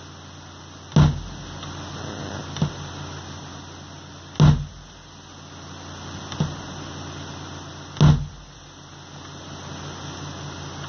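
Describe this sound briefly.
Pop noise from the Hansung Ultron 2779UH monitor's rear headphone jack.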